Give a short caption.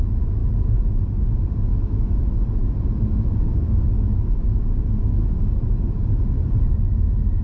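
Steady low rumble of a car driving along: road, tyre and engine noise heard from the moving car.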